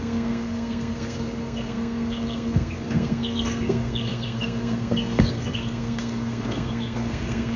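Chicks peeping faintly: short high chirps, some in quick runs of two or three, over a steady low hum. A single sharp knock about five and a half seconds in.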